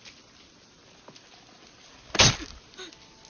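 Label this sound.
impact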